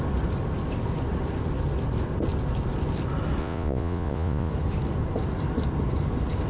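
Dry-erase marker writing on a whiteboard: faint strokes with a few brief sharper sounds, over a low steady room hum.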